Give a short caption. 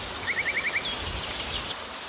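Rainforest birds calling over a steady hiss.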